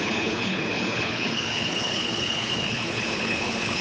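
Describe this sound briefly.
New York City subway train pulling in alongside the platform: a loud, steady rumble of wheels on rail with long, high-pitched wheel squeal that shifts a little in pitch.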